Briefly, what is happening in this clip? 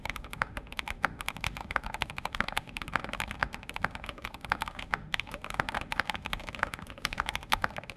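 Fast typing on a Class80 custom mechanical keyboard: a continuous stream of quick keystroke clicks.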